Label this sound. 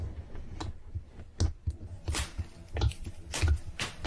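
slime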